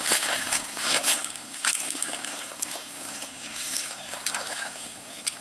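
Water splashing and sloshing in a shallow stream, in a run of irregular splashes with the sharpest about two seconds in.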